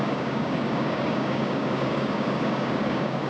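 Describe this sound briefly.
Helicopter in flight heard from inside the cabin: the steady drone of engine and rotors, a constant low hum under a wide rush of noise.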